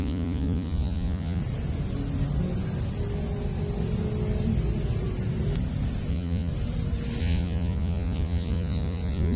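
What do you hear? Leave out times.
Insect chorus, such as crickets, making a steady high-pitched drone that never lets up, over a low rumble.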